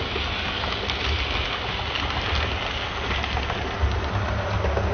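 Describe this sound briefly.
H0-scale model train, a Roco E626 electric locomotive hauling coaches, running on the layout track. The wheels on the rails make a steady rattling hiss, with scattered clicks over a low hum.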